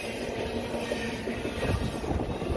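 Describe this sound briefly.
Union Pacific container freight train rolling past close by, its railcar wheels clacking steadily over the rail joints. Faint wheel squeals come and go.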